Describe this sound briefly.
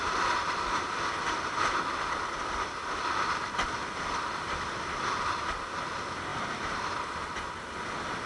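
Steady rushing hiss of water streaming past a longboard windsurf board as it sails.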